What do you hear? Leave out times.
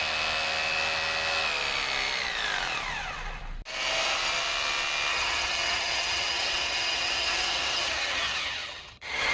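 Three corded rotary hammers run one after another with no load, in a no-load power test: a Tru-Max MX1026, an Xtra Power and a King. Each electric motor and gearbox gives a steady high whine. The first rises in pitch as it speeds up, and the first two fall away as they coast down when the trigger is released. The changes from one machine to the next are abrupt cuts.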